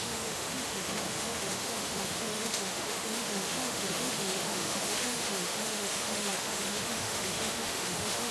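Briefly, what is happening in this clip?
Steady rain noise laid down as a masking track, with a faint voice speaking indistinctly beneath it.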